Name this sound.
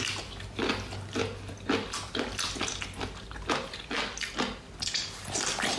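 eating sounds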